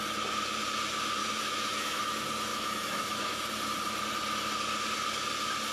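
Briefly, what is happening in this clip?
Large sawmill band saw running steadily with a constant high whine, its blade cutting through acacia logs being fed by hand.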